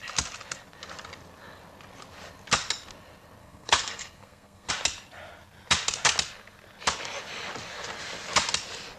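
Scattered rifle fire: about a dozen sharp shots at irregular intervals, some coming in quick pairs and triplets.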